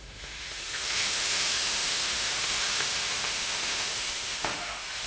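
Small fish sizzling in a hot wok over a wood fire. The hiss swells up about a second in, holds steady, then slowly dies down near the end.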